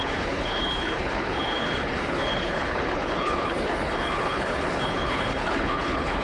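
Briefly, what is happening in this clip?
Construction vehicles' reversing alarms beeping over and over, two alarms at different pitches, over a steady background rumble of engines.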